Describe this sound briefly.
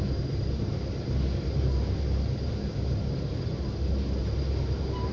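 Electric rack-railway train of the Gornergratbahn running, heard on board: a steady low rumble and rolling noise with a thin high whine.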